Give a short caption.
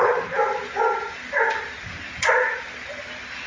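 A dog barking in short, repeated barks, mostly in pairs.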